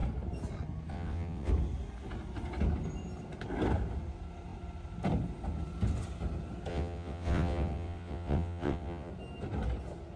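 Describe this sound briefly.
Mack LR garbage truck running while its Curotto Can automated arm grabs, lifts and dumps wheeled plastic carts, with a hydraulic whine that rises and falls. Repeated loud bangs of carts knocking against the can sound throughout.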